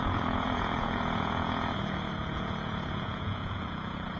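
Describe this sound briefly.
Racing kart engine running hard at speed, heard from on board the kart.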